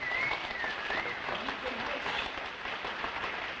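Studio audience applauding steadily, with a high wavering tone in roughly the first second.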